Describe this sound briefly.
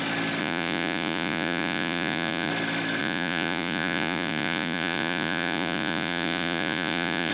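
Gator utility vehicle's engine running steadily.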